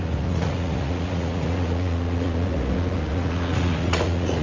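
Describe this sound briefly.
Chess pieces set down on a board and a chess clock being pressed.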